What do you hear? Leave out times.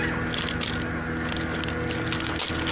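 Footsteps crunching on beach pebbles.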